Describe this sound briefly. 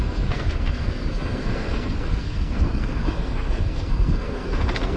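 Mountain bike descending a dirt forest trail: wind buffeting the microphone over the rumble of tyres on the ground, with scattered clicks and rattles from the bike.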